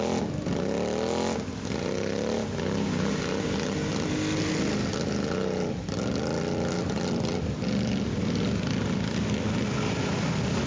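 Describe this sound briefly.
Off-road vehicle engines revving and running, their pitch repeatedly rising and falling.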